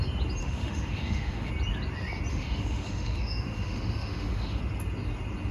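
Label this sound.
washing machine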